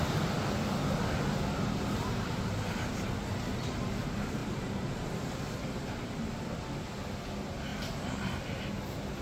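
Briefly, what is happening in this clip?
Busy urban ambience.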